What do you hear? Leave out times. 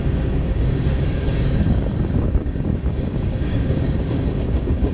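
Freight cars of a CSX train rolling past close by: a steady rumble and clickety-clack of steel wheels over the rail joints, with a faint high wheel squeal.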